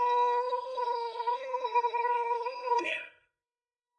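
A single long, steady wind-instrument note, held level at one pitch for about three seconds, then cut off abruptly.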